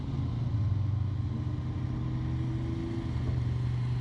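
Autocross race car's engine running hard on a dirt track, a steady low drone, with a faint tone that climbs slowly and then cuts off about three and a half seconds in.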